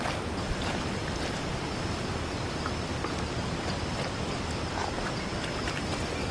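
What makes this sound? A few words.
ambience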